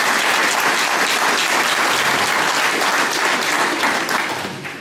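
Audience applauding, steady at first and then fading away over the last second or so.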